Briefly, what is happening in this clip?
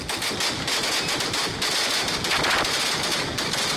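Mascletà: a dense, unbroken barrage of ground-level firecrackers (masclets) going off in rapid succession, loud crackling bangs with no break.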